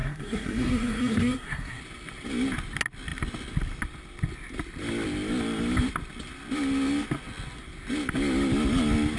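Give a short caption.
Dirt bike engine revving up and falling back over and over as the throttle is opened and closed on the move, over a constant noisy rush.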